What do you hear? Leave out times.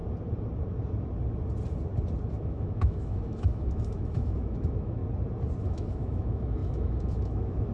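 Steady low rumble of a Ford F-150 idling, heard from inside its cab.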